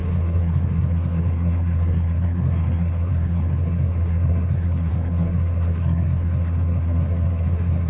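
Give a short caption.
Cummins ISX diesel engine of a Kenworth W900L idling steadily, heard from inside the parked cab as a deep, even hum.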